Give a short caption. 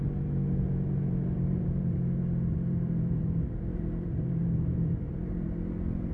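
Yamaha R3's 321 cc parallel-twin engine through an unbaffled Akrapovic carbon slip-on exhaust, heard while riding.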